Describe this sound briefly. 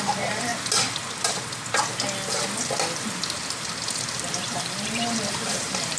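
Diced Chinese sausage and fish balls sizzling in oil in a steel wok over high heat, stirred with a metal spatula that scrapes and clacks sharply against the pan several times.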